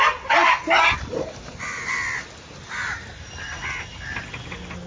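Harsh animal calls: three loud ones in quick succession in the first second, then fainter calls.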